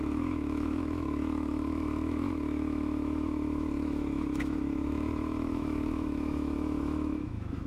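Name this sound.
motorcycle engine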